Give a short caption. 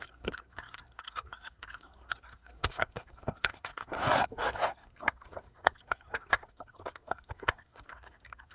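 Fingers picking at and handling a cardboard marker box: a string of small scratches and clicks.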